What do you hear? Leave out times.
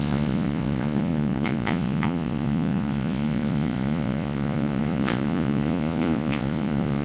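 Tracked hydraulic excavator running steadily at a working engine speed.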